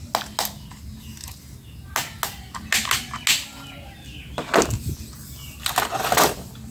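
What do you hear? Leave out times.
Plastic toy guns being handled and worked, making sharp clicks and clacks at irregular intervals. There are a few dull knocks.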